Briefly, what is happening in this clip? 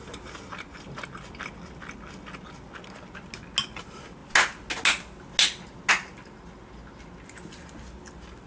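Close-miked chewing of a mouthful of chive bibimbap, soft and wet.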